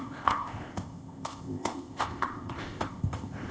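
A H'mông chicken pecking grain from a clear plastic cup: its beak taps sharply against the plastic, about three pecks a second, unevenly spaced, some with a brief ring.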